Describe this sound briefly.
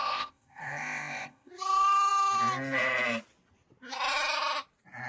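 Domestic sheep bleating: about six separate bleats with short gaps between them. Most are deep.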